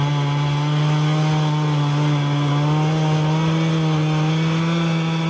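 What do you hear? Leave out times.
Stihl MS 440 two-stroke chainsaw running at full throttle, ripping lengthwise through a southern yellow pine log on an Alaskan chainsaw mill.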